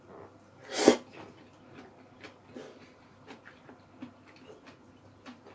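One short, loud breathy burst from a person about half a second in, like a sneeze or a sharp snort. After it come faint scattered clicks and taps of chopsticks against a bowl during eating.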